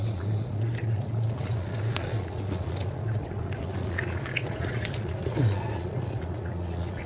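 Steady high-pitched insect chorus, with a low background rumble and a few faint clicks.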